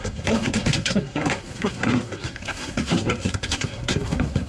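Freshly netted sea bass flapping in a landing net as it is brought aboard: a quick, irregular string of slaps and knocks against the net's metal frame and the boat.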